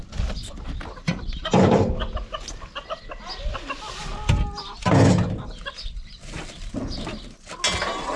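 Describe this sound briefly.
Chickens clucking, with a few sharp knocks.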